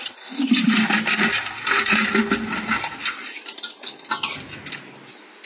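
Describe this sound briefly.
Dry sticks clattering and scraping as they are tipped out of a metal bucket, with the bucket ringing low under the rattle.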